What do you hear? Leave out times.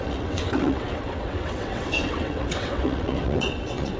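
Automatic round-product labeling machine running: a steady chain-conveyor and drive noise.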